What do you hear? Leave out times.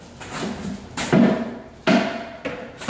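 Broom knocking and scraping against the shelves of empty kitchen cabinets as they are swept out.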